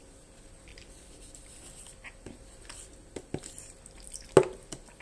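Metal spoon scraping and clicking in a plastic yogurt tub while the yogurt is stirred, a few light clicks, with the sharpest about four and a half seconds in.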